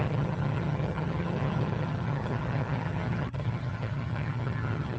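Shrimp-paste sauce bubbling in a wok, over a steady low hum. The sound drops suddenly about three and a half seconds in and goes on quieter.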